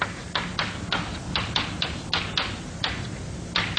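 Chalk writing on a blackboard: a quick, irregular series of about a dozen sharp taps and clicks as the chalk strikes the board, with a brief pause just after three seconds in.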